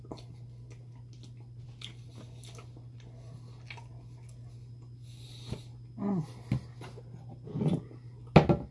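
Close-up eating sounds from chicken wings: wet lip smacks and finger-licking clicks, chewing and short breaths through the nose. A couple of louder mouth noises come near the end, all over a steady low hum.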